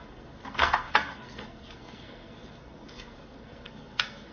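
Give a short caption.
Handling noises of small metal hand tools and parts on a stainless steel gas range cooktop.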